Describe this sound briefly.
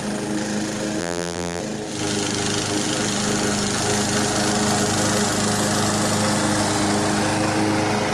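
Honda HR194 push mower's single-cylinder four-stroke engine running steadily under load as it cuts grass, its note shifting slightly a few times.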